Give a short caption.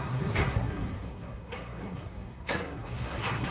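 Sectional steel garage door being raised by hand along its tracks for a balance test: the rollers rumble and clatter irregularly in the metal tracks.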